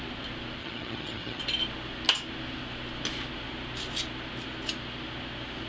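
A handful of light metallic clicks and taps, the sharpest about two seconds in, over a steady hum with a few low steady tones.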